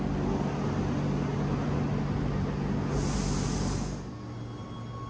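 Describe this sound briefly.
CAF S/300 metro train pulling out of an underground station: wheels and running gear rumbling as it gathers speed.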